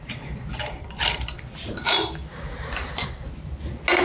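About six light metallic clinks and taps as a T-handle Allen wrench is fitted to and turned on the body retaining bolts of a Waukesha Universal 2 positive-displacement pump, loosening them. One clink, about three seconds in, rings briefly.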